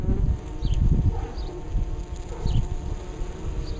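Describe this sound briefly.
Honey bees buzzing steadily at a busy hive entrance.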